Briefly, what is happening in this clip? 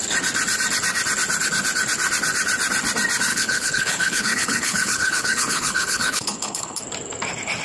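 Hand file rasping a wooden tool handle clamped in a bench vise, in repeated uneven scraping strokes.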